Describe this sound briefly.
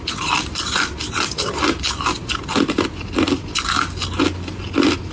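A person biting and chewing crushed ice close to the microphone, making rapid, irregular crunches and crackles.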